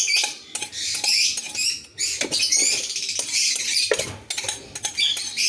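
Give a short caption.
A colony of lovebirds chattering with dense, rapid, high-pitched squeaky chirps, with a few short knocks in between.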